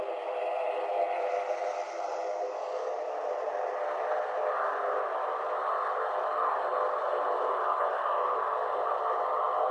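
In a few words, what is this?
static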